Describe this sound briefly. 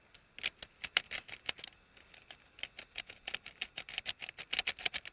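Camping pot on a canister gas stove ticking and crackling irregularly as the water inside heats toward the boil.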